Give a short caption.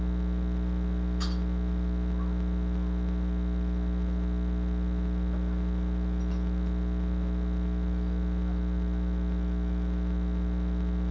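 Loud steady electrical mains hum.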